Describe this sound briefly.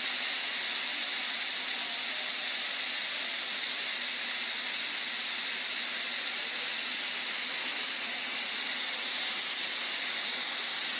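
Ice-geyser special-effect jets venting plumes of cold white vapour: a steady, unbroken hiss.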